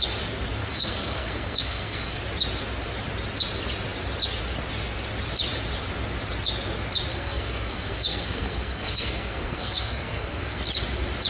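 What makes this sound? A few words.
bird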